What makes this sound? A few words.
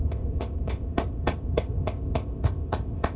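tapping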